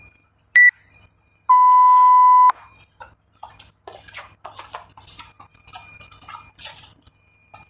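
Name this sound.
interval timer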